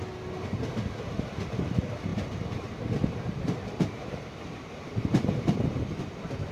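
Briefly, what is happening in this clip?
Freight train of flat wagons rolling past, wheels rumbling and clacking over the rail joints.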